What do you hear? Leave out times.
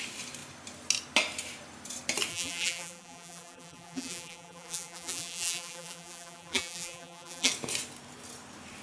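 Metal spoon scraping and clattering against a large stainless steel bowl, stirring cut raw mango pieces with coarsely ground dry spices and salt for mango pickle. The mix is still dry, before any oil goes in, and the strokes come quick and irregular.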